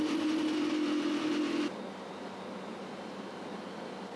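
A steady electric hum with a faint high whine, cutting off suddenly about two seconds in and leaving a low steady background hum.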